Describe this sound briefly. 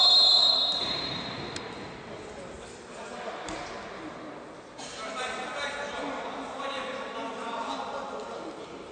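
Indoor futsal game heard in an echoing sports hall: voices shouting and calling across the court, with the ball thudding on the wooden floor.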